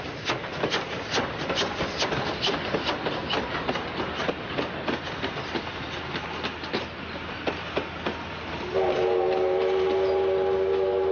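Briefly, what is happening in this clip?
Steam train hauled by a Victorian Railways J class locomotive passing and drawing away, its carriage wheels clicking rapidly over the rail joints.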